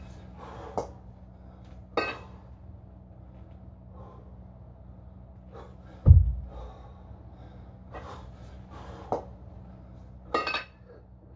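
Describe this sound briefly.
A man breathing hard with sharp, forceful exhalations through repeated double kettlebell clean-and-press reps.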